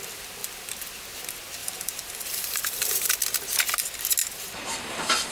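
Epoxy-resin and wood coasters being picked up, turned over and set back down on a tray, giving light clicks and taps. A quick cluster of sharp clicks comes about two and a half to four seconds in, then softer handling.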